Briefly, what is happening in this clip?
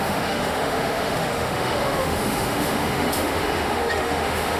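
Ferromex EMD diesel road-switcher locomotives rumbling past close by, their engines running steadily.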